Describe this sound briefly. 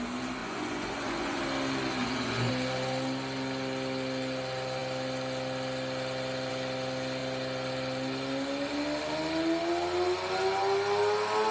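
Lamborghini Aventador V12 with a titanium valved exhaust running on a chassis dyno.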